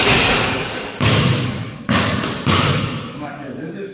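A basketball hits the hoop, then bounces three times on a hardwood gym floor, the bounces coming closer together. Every hit echoes in the large hall, and the first is the loudest.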